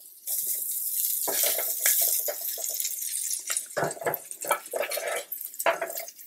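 Andouille sausage pieces sizzling faintly in oil in a stainless steel sauté pan, with repeated scrapes and knocks of a plastic spatula against the pan as the pieces are scooped out.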